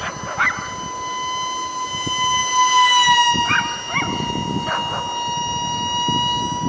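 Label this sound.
RC jet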